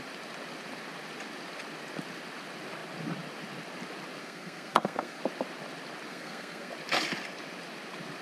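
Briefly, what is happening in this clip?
A shallow, rocky creek rushing steadily, with a few sharp clicks or knocks scattered through it.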